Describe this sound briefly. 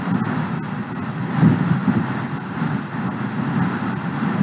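Steady background noise, strongest low down.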